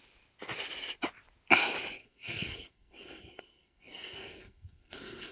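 Footsteps on dry leaf litter and twigs, a step about every second, each a short rustling crunch.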